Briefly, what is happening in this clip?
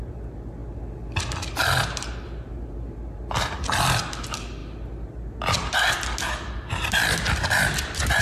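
French bulldog making short, breathy grumbling huffs through its nose with a chew toy clenched in its mouth.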